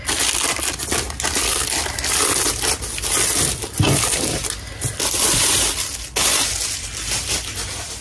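Clear plastic wrapping crinkling and rustling as it is pulled off a rolled diamond-painting canvas, with a single thump about three and a half seconds in.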